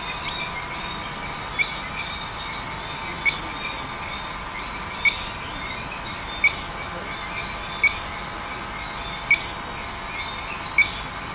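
Forest animal chorus: a steady high chirring with a louder, short two-pitched chirp repeating about every one and a half seconds.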